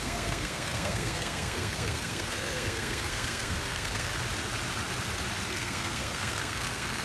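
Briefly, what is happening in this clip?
Splashing of a plaza fountain's ground-level water jets falling back onto the pool and paving.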